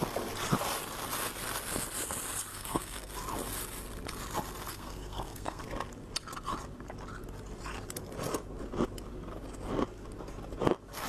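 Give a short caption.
Hard freezer frost being bitten off and chewed: dense, irregular crunching of icy frost, with many sharp cracks.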